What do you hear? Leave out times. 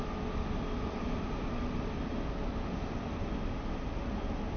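Running noise of a JR 313 series 2600-subseries electric multiple unit heard from inside the car while cruising between stations.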